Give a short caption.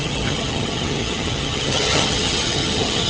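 Car-wash vacuum station running with a steady low hum.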